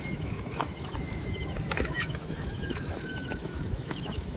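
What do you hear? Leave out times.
Crickets chirping steadily over rice paddies.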